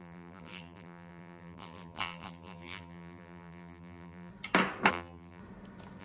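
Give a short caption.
Scattered clinks and knocks of a ceramic bowl and a wire whisk against a stainless steel mixing bowl.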